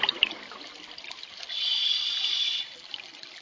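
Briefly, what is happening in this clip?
Scuba diver breathing through a regulator underwater.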